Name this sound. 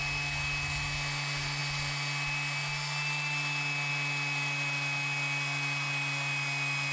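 orbital sander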